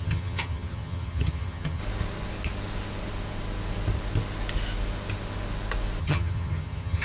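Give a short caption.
Small, scattered clicks of metal tweezers working at a C-clip on a cassette deck mechanism's plastic-and-metal gear shaft.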